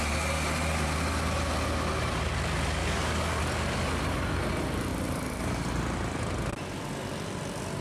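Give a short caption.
Heavy diesel trucks driving past close by, their engines loud and low with the hum of road traffic.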